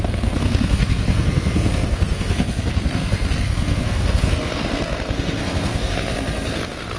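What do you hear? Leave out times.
Agusta-Bell AB212 military helicopter: the two-bladed main rotor beats loudly with the turbines running as it hovers low.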